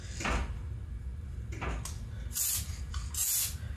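Aerosol spray-paint can hissing in three short bursts about a second apart in the second half, spraying a coat of paint onto a clear lexan RC car body.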